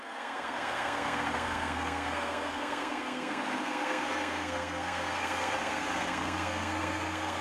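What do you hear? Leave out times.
A quiet start.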